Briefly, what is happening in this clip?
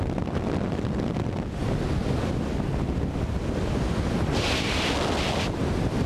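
Wind rushing over a body-worn camera's microphone during a descent under an open parachute canopy.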